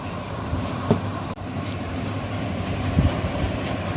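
Steady low background rumble with one short tap about a second in; the sound changes abruptly partway through, as at a splice.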